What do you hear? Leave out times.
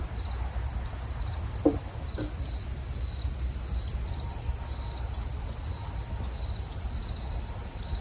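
Insects trilling in a steady high chorus.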